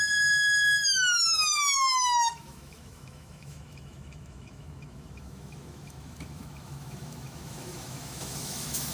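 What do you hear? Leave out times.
Emergency vehicle siren wailing, heard from inside a moving car.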